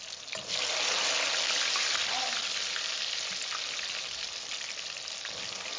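Potato pieces deep-frying in hot oil: a steady sizzle full of small crackles, which grows suddenly louder about half a second in.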